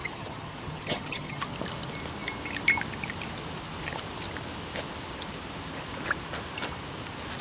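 Papillon puppies lapping and licking water from a glass tumbler: quiet, irregular small laps, splashes and clicks.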